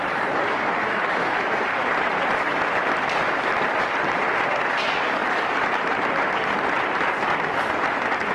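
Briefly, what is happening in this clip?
Sustained applause at a steady level. It cuts in suddenly and cuts off just as suddenly.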